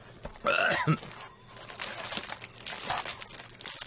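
A short non-word vocal sound about a second in, followed by crinkling and rustling of snack packaging being handled.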